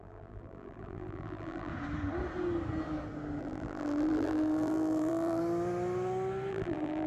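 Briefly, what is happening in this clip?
A car's engine and exhaust on a race track, approaching from a distance with the note sagging as it comes through the bend.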